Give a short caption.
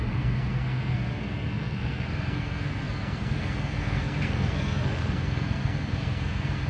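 A Fiat Siena's engine heard from inside the cabin in slow traffic.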